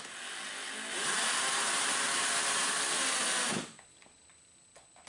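Cordless drill/driver running into the plastic wall of a cooler to set the fastening for a latch strap. It starts at low speed, picks up to full speed about a second in, runs for about two and a half seconds more and stops, with a short noise near the end.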